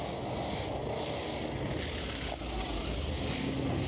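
International Harvester Scout II's engine revving hard under load while crawling up a rock ledge, its tyres spinning on the rock.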